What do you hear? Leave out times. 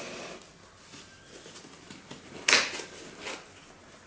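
A cardboard box being opened by hand: the lid and flaps lifted and folded back.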